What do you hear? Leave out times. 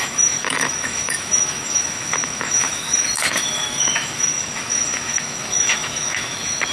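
Small steel screwdriver bits and tool pieces clicking and tapping as they are handled and set down.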